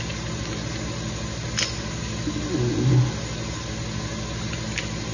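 Two sharp clicks about three seconds apart from a metal garlic press being worked and opened, over a steady hiss.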